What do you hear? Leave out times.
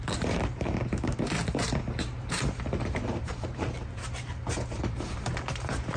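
Mattress pillow-top layer being pulled back by hand off its tufts and foam: rustling of fabric and foam with irregular clicks and knocks.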